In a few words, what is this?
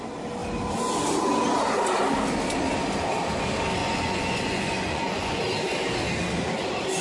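freight train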